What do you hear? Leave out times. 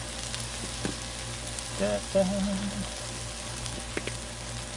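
Diced vegetables sizzling steadily on the hot steel flat-top of a Blackstone griddle, with vegetable oil squirted onto the surface from a squeeze bottle.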